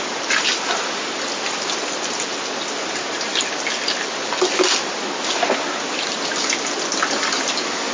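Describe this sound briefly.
Bare hands squeezing and crushing whole dark grapes, stems and all, in a plastic basin: soft wet squishes with juice dripping back into the mash.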